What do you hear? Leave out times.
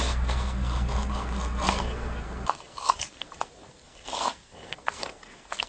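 A knife cutting firm raw mango into slices and small cubes, with scattered crisp crunches and clicks of the blade.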